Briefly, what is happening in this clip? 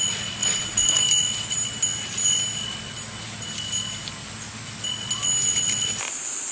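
Insects trilling in steady high tones that break off and resume, over a low outdoor hum. After a change, a steadier high insect drone runs on.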